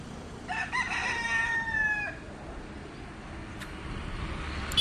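A White Leghorn rooster crows once, a crow of a little under two seconds that drops slightly in pitch at the end. A brief sharp, high sound comes near the end.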